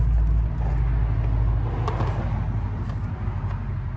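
A low, steady rumble, loudest in the first two seconds and then slowly fading, with a faint click about two seconds in.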